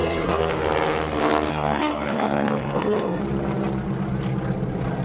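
North American SNJ Texan radial engines droning steadily under power as the pair climb in formation, with a few slight shifts in pitch.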